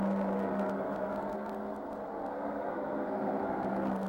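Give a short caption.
Sustained gong wash on the film's soundtrack: a dense, shimmering metallic drone.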